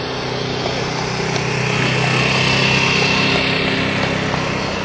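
Engine noise, a steady motor hum that swells to its loudest about three seconds in and then fades away.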